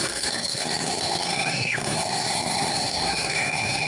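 The small engine of a mini motorbike buzzing steadily as it rides away. Two high gliding whistle-like calls sound over it, one about halfway and one near the end.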